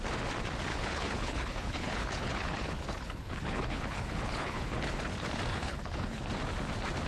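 Storm-force wind battering a collapsed tent, the fabric flapping and snapping without pause against the person inside, over a heavy low rumble of wind on the microphone.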